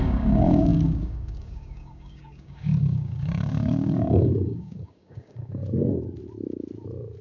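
Male African lions snarling and growling as they fight, in two or three rough bouts with short pauses between them.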